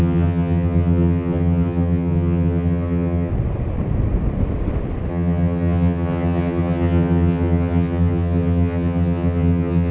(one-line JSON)
{"title": "Pointe de Castel Erek, Pleumeur-Bodou, France - Heavy Wind from inside a raincoat [Île Grande]", "date": "2019-04-22 13:07:00", "description": "Journée. île grande. vent très fort entendu depuis l'interieur d'une veste.\nDay. île grande. heavy wind heard from inside a raincoat.\nApril 2019.\n/Zoom h5 internal xy mic", "latitude": "48.81", "longitude": "-3.59", "altitude": "7", "timezone": "Europe/Paris"}